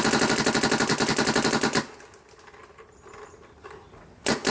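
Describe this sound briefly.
Planet Eclipse GEO 3.1 electro-pneumatic paintball marker fired in PSP ramping mode.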